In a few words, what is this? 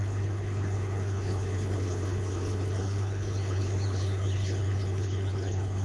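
excavator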